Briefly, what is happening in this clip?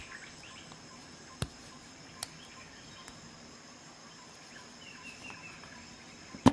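Small Facom ratchet handle worked by hand.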